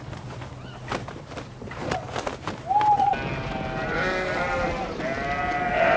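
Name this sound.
sheep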